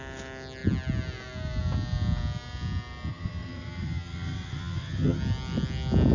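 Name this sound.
model airplane engine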